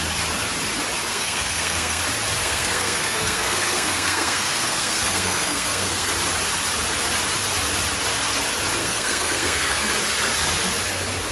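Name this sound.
waterfall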